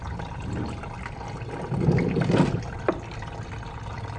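Engine coolant (antifreeze) draining in a steady stream from a disconnected hose at the thermostat housing, the flow louder for a moment about two seconds in. A single sharp click about three seconds in.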